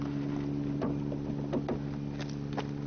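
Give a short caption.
Scattered small clicks and taps of a screwdriver working a terminal screw on a solar charge controller as a wire is tightened down.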